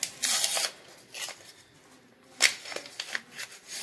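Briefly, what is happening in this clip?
A small foil-lined Sazón seasoning packet crinkling and tearing in the hands as it is torn open and emptied, in short, irregular bursts.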